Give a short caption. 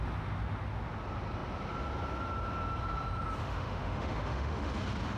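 Road traffic running steadily.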